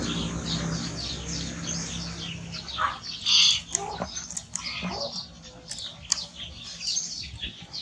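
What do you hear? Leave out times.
Birds chirping continuously in many short, high calls.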